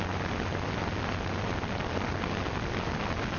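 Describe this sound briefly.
Quadcopter drone's motors and propellers buzzing steadily in flight: an unbroken low hum with a higher overtone over a rushing hiss.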